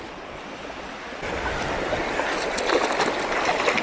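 Steady flowing river water, with a few short sharp splashes from about halfway in as a catfish on a rope stringer is lowered into the water.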